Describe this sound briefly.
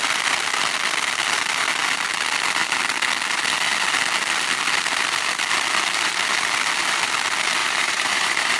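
Long hanging strings of Chinese firecrackers going off, a dense, unbroken rattle of rapid pops that keeps up without a pause.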